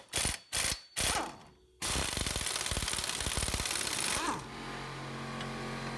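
Pneumatic impact wrench with a 21 mm socket zipping off the tie-rod-end and lower ball joint nuts: several short rapid-fire bursts of hammering, then one continuous run of about two and a half seconds. After it stops, a steady low hum.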